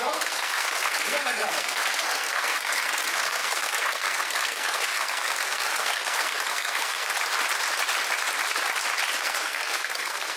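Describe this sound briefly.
Audience applauding in a hall after a live acoustic set.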